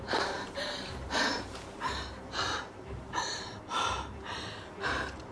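A person panting hard and gasping for breath, quick ragged breaths about two a second.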